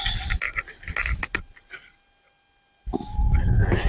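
Long-handled garden tool scraping and digging through soil and straw mulch in a wooden raised bed, with a few sharp knocks. The sound stops completely for about a second midway, then the scraping starts again.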